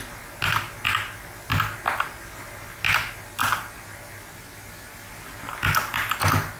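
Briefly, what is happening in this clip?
Computer keyboard typing in short bursts of keystrokes with pauses between them.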